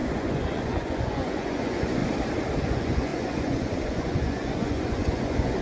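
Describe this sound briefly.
Steady wash of surf on a sandy beach, with an irregular low rumble underneath.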